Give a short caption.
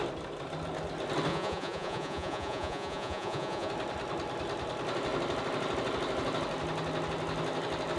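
Electric domestic sewing machine stitching a fabric shoulder strap.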